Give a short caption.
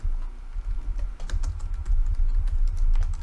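Typing on a computer keyboard: a run of separate keystroke clicks.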